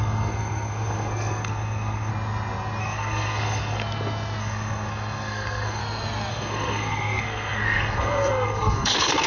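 Small RC parkjet's motor and propeller whining faintly over a steady low hum, the pitch falling over the last few seconds as it comes in to land. Near the end a sudden loud scraping rush as the foam airframe touches down and skids on the paved runway.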